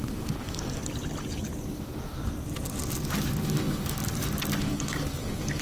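A loud steady low rumble with a faint hum, and light clicking from a baitcasting reel being cranked in the second half as a lure is retrieved.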